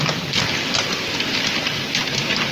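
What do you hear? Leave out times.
OO gauge model freight trains running on the layout's track: a steady low hum with a continuous rattle of wagon wheels, and scattered sharp clicks from the wheels on the rails.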